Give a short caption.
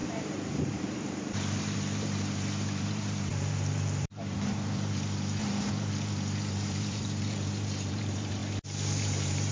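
Hot oil sizzling and bubbling as food deep-fries.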